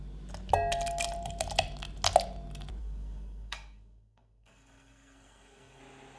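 A metal saucepan clinks several times against the rim of a glass measuring jug, and the glass rings, as hot strawberry mixture is poured over hydrated gelatin. The clinks start about half a second in, and a softer sound of pouring follows. It then fades to faint room tone.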